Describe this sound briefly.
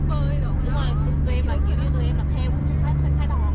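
Loud, steady low drone of a water bus's engine heard inside the passenger cabin, with people talking over it.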